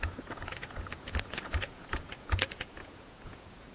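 Footsteps crunching on a gravel track: a soft thud every step or so with small gravel clicks, fading out about two-thirds of the way through.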